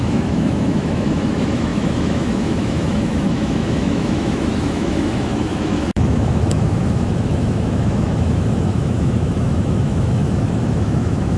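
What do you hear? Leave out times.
Aircraft cabin noise during the approach to landing: the engines and rushing air make a steady, loud noise.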